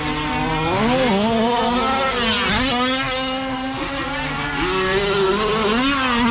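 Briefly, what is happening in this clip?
Several 1/5-scale petrol RC trucks racing, their small two-stroke engines revving up and down as they accelerate and brake around the track.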